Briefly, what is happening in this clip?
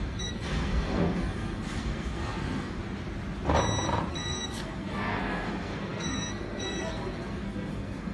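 3D printer running its auto-leveling routine.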